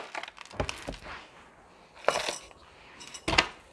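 A few short gritty scrapes and clacks of a plastic garden trowel scooping soil and pumice grit potting mix in a plastic tub and being laid down in it. The two loudest come about two and a half and three and a half seconds in.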